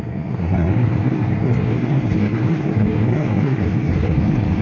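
A steady low vehicle rumble with no clear pitch, growing a little louder about half a second in.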